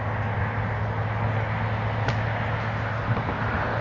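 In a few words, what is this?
ambience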